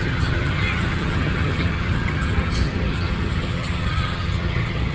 花崗山綜合田徑場, Hualien City - Running voice
Students of running activities, Mower noise, Birds sound
Binaural recordings
Zoom H4n+ Soundman OKM II
Hualien County, Taiwan, 24 February, ~15:00